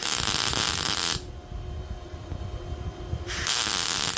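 Vevor gas-shielded MIG welder arc crackling in three bursts on thin sheet metal: a short one at the start, one of just over a second, and another of about a second near the end, as short stitch welds are laid into a gap.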